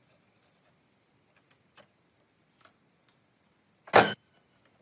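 A few faint taps, then one loud, sharp wooden knock about four seconds in, as a wooden plank knocks against the wooden workbench.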